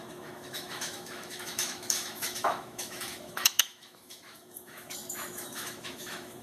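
Dog digging and pawing in a pile of blankets: fabric rustling with scattered scratches and clicks, a couple of sharper clicks a little before halfway, and a brief dip in the rustling just after them.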